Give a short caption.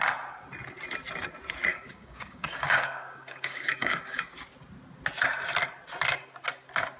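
Hard biscuits dropping and clattering into a plastic mini chopper bowl, a couple of clicks as the lid goes on.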